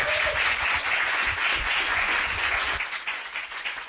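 Audience applauding. The clapping is dense for about three seconds and then thins out toward the end.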